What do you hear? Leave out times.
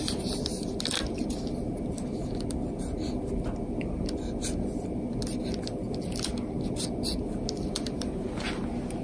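Pencil tapping dots and scratching lines on paper, with small clicks and taps as a metal-cased compass is picked up and set down on the board, over a steady low hum.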